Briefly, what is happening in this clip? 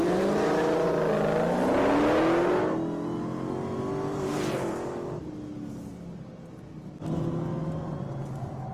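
Supercharged 6.2-litre HEMI V8 of a Dodge Charger SRT Hellcat revving hard and accelerating, its pitch climbing and dropping again and again through gear changes. There are several loud swells in the engine noise along the way.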